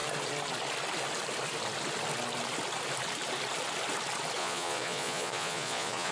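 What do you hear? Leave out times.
A shallow rocky stream flowing and splashing over boulders, with a small cascade pouring between rocks.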